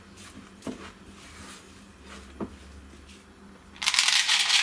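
Spatula stirring a crumbly coconut-flour and cacao mixture in a glass bowl, soft scraping with a couple of light knocks on the bowl. About four seconds in, dark chocolate chips are poured from a measuring cup into the glass bowl, a loud dense rattle of many small pattering clicks.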